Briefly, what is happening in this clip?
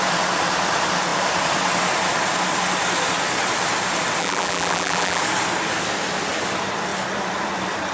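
A ferry's engine running steadily under way, with the wash of water churned up behind the boat.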